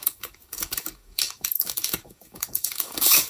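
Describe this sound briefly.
Clear plastic bag and foil trading-card booster pack crinkling and rustling as the pack is slipped into the bag and sealed, with the peel of adhesive strips. The handling comes in intermittent bursts.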